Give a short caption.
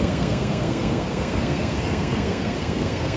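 Wind buffeting the phone's microphone over the steady wash of ocean surf breaking below the pier.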